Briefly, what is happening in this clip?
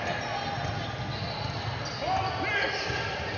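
A basketball bouncing on a hardwood gym floor as it is dribbled during play, echoing in a large hall, with voices of players and onlookers throughout.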